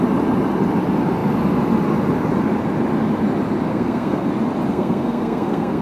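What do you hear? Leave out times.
Helsinki trams on curving street track: a steady rumble of steel wheels on the rails.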